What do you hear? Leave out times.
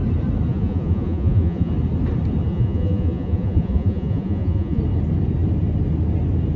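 Jet engines of an Airbus A320-family airliner at takeoff thrust, a loud, steady rumble heard from inside the cabin through the takeoff roll and initial climb.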